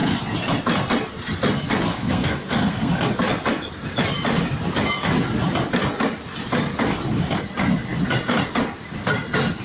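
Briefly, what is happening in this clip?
Ex-JR East 205 series electric commuter trains running past, with steady wheel clatter over the rail joints.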